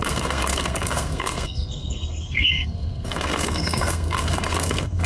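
Small coloured pebbles dropped by hand, clattering onto one another and onto sand in two runs of rapid rattling with a pause between them. A brief high chirp sounds about two and a half seconds in.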